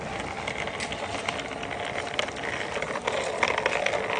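Plastic wheels of a toy school bus rolling along a rough concrete wall top as it is pushed by hand: a continuous gritty rattle full of small clicks, growing a little louder toward the end.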